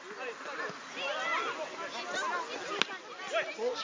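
Many overlapping children's voices calling and shouting across a youth football pitch during play, with one sharp knock about three seconds in.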